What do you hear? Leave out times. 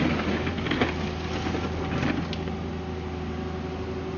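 Cat 305.5E2 mini excavator's diesel engine running steadily, with repeated bursts of clatter and crashing as broken asphalt slabs are scooped up and dropped into a steel dump truck body.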